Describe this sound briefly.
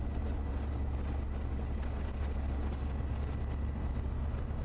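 Vehicle driving on a gravel road, heard from inside the cab: a steady low rumble of engine and tyres, with scattered small ticks.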